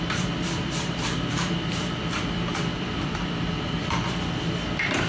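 A scatter of light clicks and taps from hands handling an opened iMac and its internal parts, with a sharper knock about four seconds in and the loudest one about five seconds in, over a steady hum.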